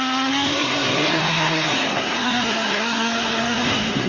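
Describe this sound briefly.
STIHL chainsaw cutting into a tree trunk. The engine holds a steady high pitch in stretches, and its pitch dips and rises again and again as the chain bites into the wood and frees up.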